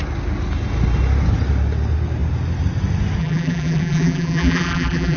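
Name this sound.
tractor engine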